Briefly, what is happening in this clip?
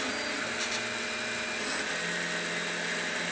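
Large 3D printer running a print.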